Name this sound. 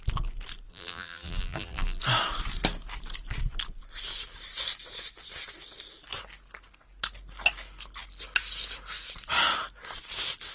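tableware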